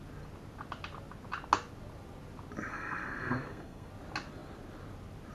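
Small plastic clicks and taps as hands handle the base and wiring of a ceiling lamp held overhead, a quick run of them about a second in, the sharpest near the middle of the run, with a breath about a second later and a few more clicks near the end.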